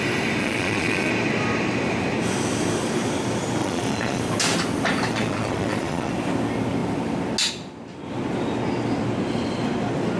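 Stationary 185 series electric trainsets giving a steady equipment hum, with a few short, sharp metallic sounds from the coupler between the two sets as it is worked on. The loudest comes a little past halfway.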